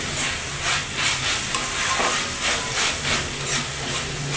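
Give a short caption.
Spatula stirring and scraping mint leaves frying in oil in a metal kadai: quick, regular scraping strokes over a steady sizzle, as turmeric is mixed into the mint.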